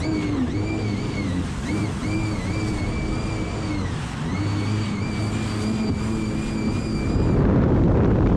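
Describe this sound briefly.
Taiga Orca electric personal watercraft under way: a high electric-motor whine whose pitch dips and recovers over and over as the craft runs over the chop, over a steady rush of wind and spray.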